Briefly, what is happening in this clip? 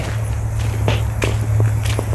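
Footsteps on outdoor ground as a person walks, a few scattered steps, over a steady low hum.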